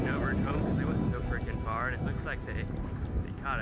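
Wind buffeting the camera's microphone, a loud, rough rumble, with a man's voice breaking through it in short stretches.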